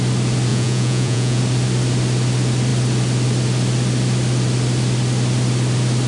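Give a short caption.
Steady drone of a Beechcraft Bonanza's piston engine and propeller heard inside the cockpit, with a rushing hiss of airflow. The engine is at descent power, around 2,490 rpm.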